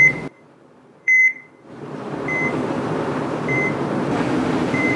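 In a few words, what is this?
heart monitor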